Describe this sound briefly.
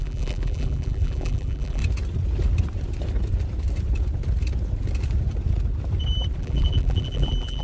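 Car driving over a rough gravel track: a steady low rumble of tyres and suspension with scattered knocks and rattles from the bumps.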